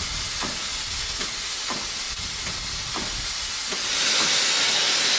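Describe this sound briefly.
Steam locomotive #4960, a 2-8-2 Mikado, standing and hissing steam.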